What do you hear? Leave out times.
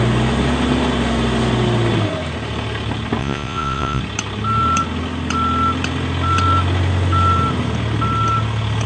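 Case backhoe loader's diesel engine running under work, its note shifting up and down.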